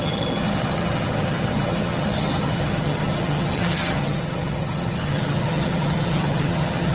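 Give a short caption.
Diesel engines of JCB 3DX backhoe loaders running steadily as the backhoes dig.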